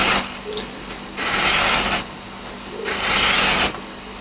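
A craft knife drawn along a metal ruler, scoring dense artist's cardboard: three scraping strokes about a second and a half apart.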